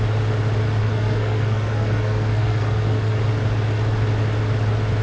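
Steady low electrical hum under a constant hiss, with a faint higher tone running along with it.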